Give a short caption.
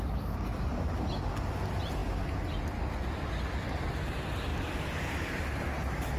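Street ambience of road traffic.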